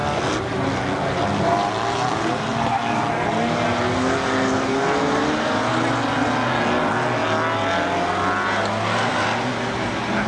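Several rallycross cars racing past, their engines revving up and down through the gears, with several engine notes overlapping and rising and falling.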